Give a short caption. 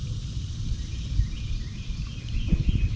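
Kayak paddle strokes in the water.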